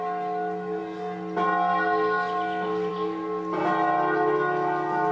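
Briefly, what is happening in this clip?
Swinging church bells ringing in one by one. The 13th-century Frauenglocke (F♯) rings alone.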